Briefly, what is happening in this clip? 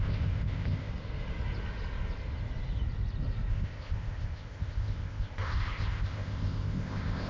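Street traffic over a steady low rumble.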